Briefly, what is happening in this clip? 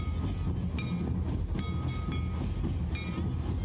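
Large double-headed dance drum beaten in a steady rhythm, heavy and overloaded in the low end on the recording, with a high piping whistle-like tone coming and going over it.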